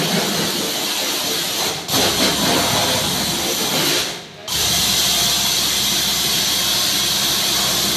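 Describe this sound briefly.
Pressure washer running and spraying a jet of water onto a window air conditioner's coils and chassis: a steady hiss of spray over the pump's hum. The spray cuts out briefly a few times.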